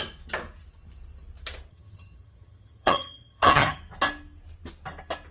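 Metal wheel rim knocking and clinking against the post of a Harbor Freight tire changing stand as it is set down onto it: about ten separate sharp metal clanks, a few ringing briefly, the loudest about three and a half seconds in.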